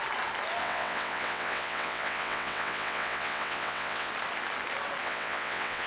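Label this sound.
applause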